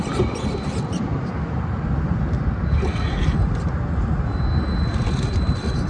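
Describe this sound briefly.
Brushed-motor SCX10 II RC rock crawler driving over rough ground: tyres scraping and grinding over terrain, with a faint high whine that comes and goes as the throttle is worked.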